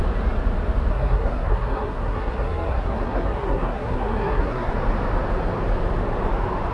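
Jet airliner engines rumbling as the plane passes, a loud steady noise that slowly eases.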